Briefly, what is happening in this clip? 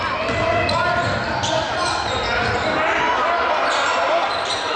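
Basketball dribbled on a hardwood gym floor, with repeated sharp bounces, under the voices of players and spectators echoing in a large gymnasium.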